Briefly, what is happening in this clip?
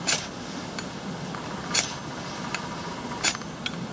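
A UST Spark Force ferrocerium rod scraped again and again along the coated spine of an Ontario RTAK II knife.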